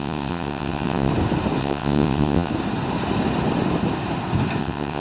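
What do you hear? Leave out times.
Combine harvester running steadily as it cuts ripe paddy, a continuous engine and threshing drone.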